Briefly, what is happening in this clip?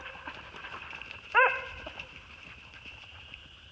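A pack of hunting beagles barking and baying in rapid, overlapping volleys. After a short lull following the first call the barking picks up again, comes in scattered bursts.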